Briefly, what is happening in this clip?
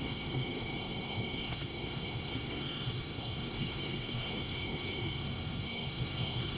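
Small electric motor pump running with a steady hum and buzz while it circulates water through plastic tubing.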